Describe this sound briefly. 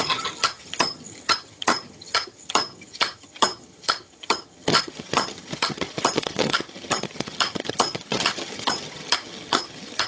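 Hand hammer striking a red-hot iron bar on an anvil, forging it for a wall hook.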